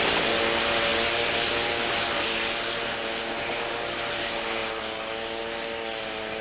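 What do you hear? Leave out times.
NSW 59 class Baldwin 2-8-2 steam locomotive working away with its train: a steady, noisy rumble of exhaust and train that fades steadily into the distance.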